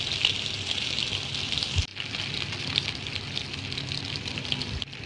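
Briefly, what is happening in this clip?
Rohu fish steaks coated in green masala paste sizzling and crackling in hot oil in a shallow frying pan, with many small spits and pops.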